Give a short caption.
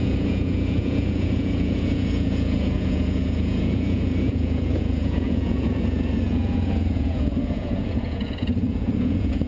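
ATV engine running steadily while riding a dirt trail, its pitch rising and falling a little with the throttle, over a constant low rumble.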